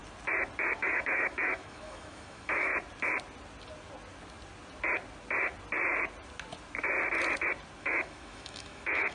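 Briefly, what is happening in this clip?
Received radio audio from an HF transceiver's loudspeaker on a busy 27 MHz FM channel.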